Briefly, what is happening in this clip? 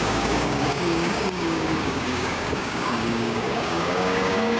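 Street traffic: car engines running and passing, a loud steady din with engine notes that shift in pitch.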